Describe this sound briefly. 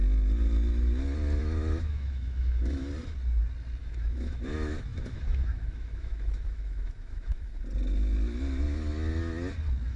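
Enduro motorcycle engine being ridden hard on a dirt trail, its pitch rising and falling over and over as the rider opens and closes the throttle, with a steady low rumble underneath.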